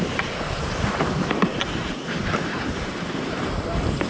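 Skis sliding and scraping over packed, groomed snow at speed, with wind rushing over the microphone and a few short sharp clicks or scratches of the edges on the snow.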